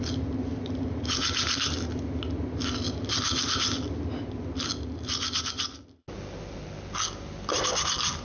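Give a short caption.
Toothbrush bristles scrubbing teeth close up on a microphone, in short rhythmic strokes that settle into an even, repeating beat.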